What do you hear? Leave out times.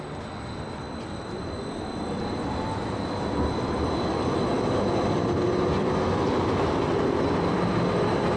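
Electric low-floor tram pulling away from the stop and passing close by.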